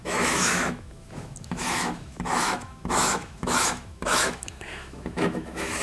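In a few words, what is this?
chalk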